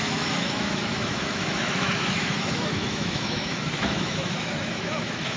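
Steady outdoor street noise with indistinct voices in it.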